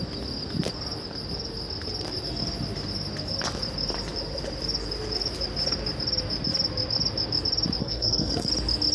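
Crickets chirping in a steady, rapidly pulsing high trill that grows louder near the end, with a few sharp knocks over it.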